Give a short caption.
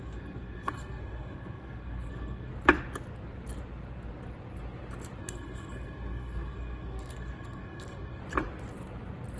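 Metal tongs clinking against silver pieces and the inside of a glass beaker as they are stirred in solution.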